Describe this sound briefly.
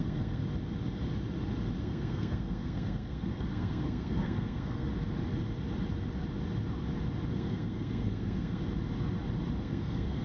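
Steady cabin noise of a Boeing 737-700 descending for landing, heard by the wing: its CFM56-7B turbofans and the airflow make an even low rush, with a faint steady hum running through it.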